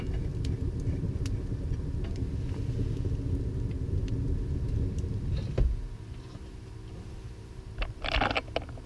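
A low rumble for about six seconds that stops with a thump, then a quieter steady low hum. Near the end comes a quick cluster of metal clicks and clinks as a hand works the door latch of a small wood stove.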